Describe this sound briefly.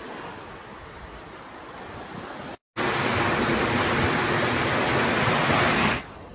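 Steady wash of surf with wind on the microphone.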